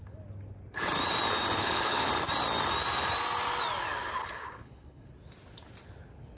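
Cordless electric pole saw motor starting suddenly about a second in and running with a steady high whine for about three seconds, then dropping in pitch as it winds down and stops.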